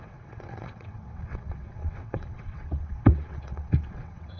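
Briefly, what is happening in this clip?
Gaited horse walking on grass, its hooves giving scattered soft thuds over a low outdoor rumble.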